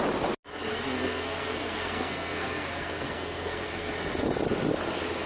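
Steady hum and road noise of a moving vehicle, starting after a brief drop to silence about half a second in, with a few short voice-like sounds near the end.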